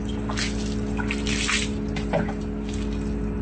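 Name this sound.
poured water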